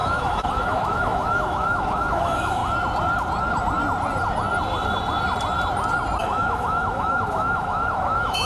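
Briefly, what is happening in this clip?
An emergency vehicle's siren in a fast yelp.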